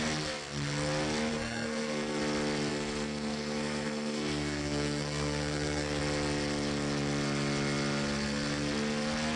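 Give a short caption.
Senior Telemaster radio-controlled model plane's engine running near full throttle in flight, close to the microphone.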